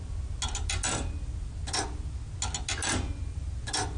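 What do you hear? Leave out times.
Mechanical pendulum wall clock.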